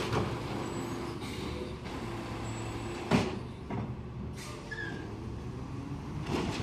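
Yard-waste garbage truck's engine running steadily, with a few sharp knocks, the loudest about three seconds in.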